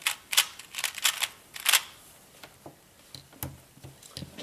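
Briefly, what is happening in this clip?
A plastic 2x2 speedcube turned by hand, its layers clicking and clacking.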